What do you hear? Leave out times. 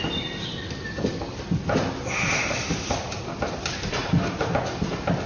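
Scattered light clicks, knocks and scrapes of hands working a screw into the wooden frame that holds an acrylic window on a wooden beehive box.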